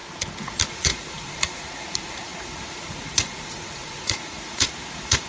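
Computer mouse buttons clicking: about seven short, separate clicks spread unevenly over a few seconds, over faint room tone.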